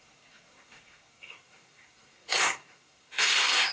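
Metal tools and parts clattering on a workbench: light handling clicks, a sharp clank about two and a half seconds in, then a louder rattling clatter with a ringing tone near the end.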